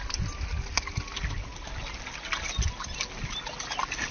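Water splashing and trickling as a packed crowd of fish thrash at the pond's surface over thrown food, with many small irregular splashes. A sharp knock right at the start.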